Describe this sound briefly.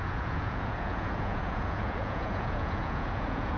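A car driving through city traffic: steady engine hum and tyre-on-road noise, heaviest in the low end, with no sudden events.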